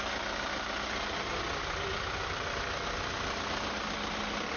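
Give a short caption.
Mitsubishi Rosa bus's 4M51 four-cylinder diesel engine idling steadily.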